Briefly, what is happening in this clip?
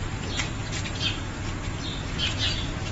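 Scattered small clicks and rustles of cats moving about on a plastic sheet and crunching dry kibble, over a steady low hum.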